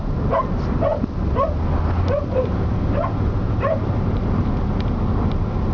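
Excited dog giving short, high yelping whines, roughly two a second, over the steady low drone of a moving car.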